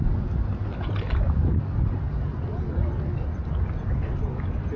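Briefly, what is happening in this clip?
Outdoor waterfront ambience: a steady low rumble of wind on the microphone.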